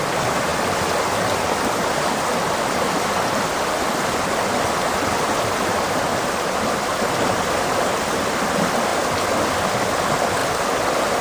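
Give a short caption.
Stream water rushing steadily over a stony bed.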